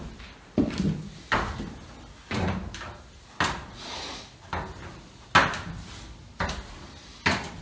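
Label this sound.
footsteps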